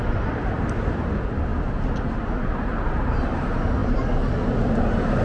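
Busy city street ambience: steady traffic rumble mixed with the voices of passers-by.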